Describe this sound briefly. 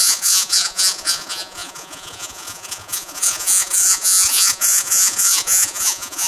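Northern flicker nestlings begging.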